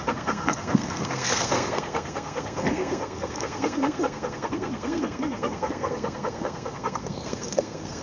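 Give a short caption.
Bernese mountain dog panting steadily with its mouth open and tongue out.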